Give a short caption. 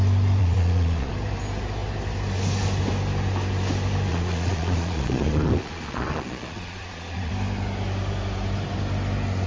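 Kubota U55-4 mini excavator's diesel engine running under working load, its note rising and falling as the hydraulics work.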